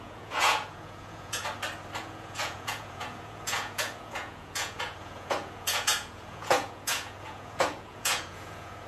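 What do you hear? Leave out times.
Steel bolts, nuts and washers clinking against the metal frame of an industrial sewing machine stand as they are fitted by hand.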